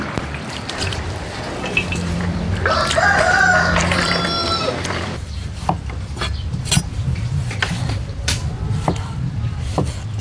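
A rooster crows once, about two and a half seconds in, a drawn-out call of about two and a half seconds. After it, a cleaver chops a tomato on a wooden cutting board, sharp knocks about once a second.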